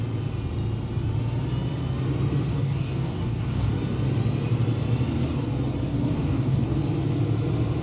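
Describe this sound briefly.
The Mercedes-Benz OM906 LA six-cylinder turbo diesel of a 2003 Mercedes-Benz O530 Citaro city bus, heard from near the engine, pulling away and running steadily under load through its ZF automatic gearbox. Over the engine note runs a whine that rises and falls in pitch, from a differential that is loud on this bus.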